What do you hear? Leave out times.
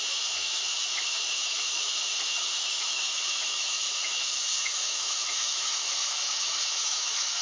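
Sawmill band saw ripping lengthwise through a large log: a loud, steady hiss that does not let up.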